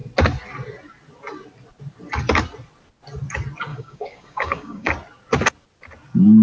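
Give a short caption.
Computer keyboard typing, heard as irregular quick key clicks in short runs.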